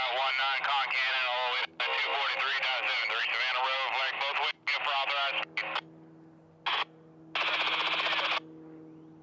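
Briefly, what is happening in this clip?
Railroad radio traffic over a scanner.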